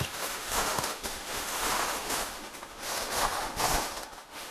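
Cardboard box being cut and pulled open and its packing paper handled: a run of scraping, tearing and crinkling sounds coming in repeated swells about once a second.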